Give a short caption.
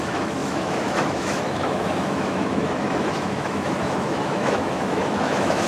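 Small motor boat's engine running steadily under way, with water sloshing past the hull and wind buffeting the microphone; brief splashy hisses come and go.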